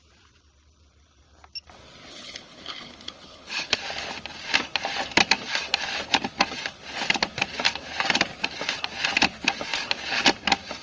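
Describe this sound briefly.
Sewer inspection camera being pushed along a drain pipe on its push cable.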